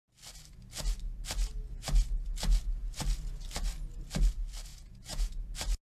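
A run of short, soft taps, roughly two a second, over a low hum.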